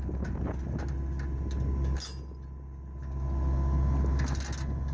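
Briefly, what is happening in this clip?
An engine running steadily at idle.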